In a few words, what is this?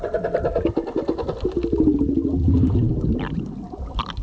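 underwater water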